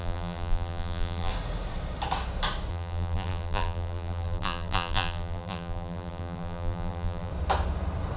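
A spoon clinking and scraping against a metal baking tray while a thick white sauce is spread in it, heard as scattered light clicks over a steady low hum.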